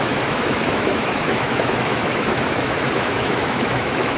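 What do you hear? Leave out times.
Shallow river running over rocks and stones, a steady rushing babble that continues through the whole stretch.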